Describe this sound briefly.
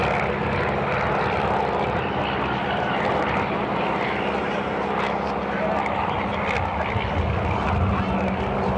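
Piston engines and propellers of two Auster light aircraft, an AOP.6 and a T7, flying past overhead in a steady drone.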